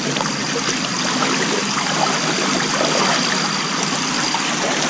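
Shallow creek water running and trickling steadily over rocks and gravel.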